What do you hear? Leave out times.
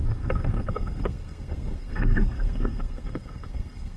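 Wind rumbling on the microphone in gusts, with scattered clicks and knocks from European goldfinches landing on and pecking at a hanging tube seed feeder.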